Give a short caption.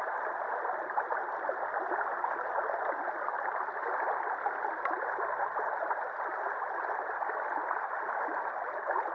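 Shallow river water rushing and swirling around a concrete ledge, a steady turbulent flow.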